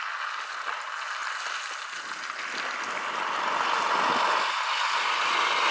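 DAF XF tractor unit with no trailer driving slowly toward the listener; its diesel engine and tyres make a steady hiss that grows louder as it draws near.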